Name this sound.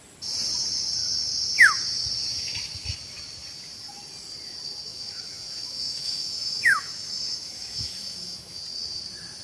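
insects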